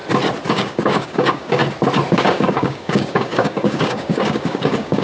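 A quick, uneven series of clicks and knocks as a Volkswagen Gol G5 tail light's retaining nuts are turned by hand to fasten the light.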